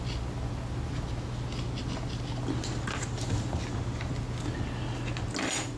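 Small handling noises at a workbench over a steady low hum: a few faint ticks, then a short loud rustling clatter near the end.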